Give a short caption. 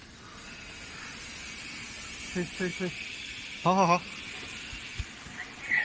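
Outdoor background with a steady high hiss and a few short vocal sounds.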